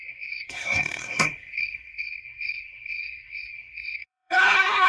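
Crickets chirping: an even, high trill pulsing about two to three times a second, with a brief whoosh and a sharp click about a second in. The chirping cuts off suddenly about four seconds in.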